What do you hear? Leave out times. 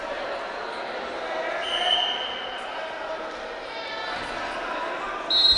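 Wrestling shoes squeaking on the mat: a dozen or so short, high squeaks in scattered pairs as the wrestlers scramble, with a few dull thumps of bodies on the mat. Voices echo in the large hall throughout.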